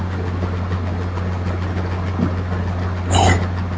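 Low steady hum of background noise, with one short breathy noise a little over three seconds in.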